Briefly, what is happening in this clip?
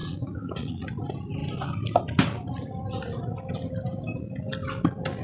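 Eating by hand: soft chewing and mouth smacks from a mouthful of rice and fish, with scattered small clicks as fingers pick at rice and fish bones on a banana leaf.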